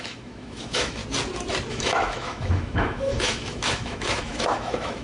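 Chef's knife slicing through a head of green cabbage on a wooden cutting board. It makes crisp cuts at an uneven pace of roughly two a second, the blade knocking on the board at the end of each stroke.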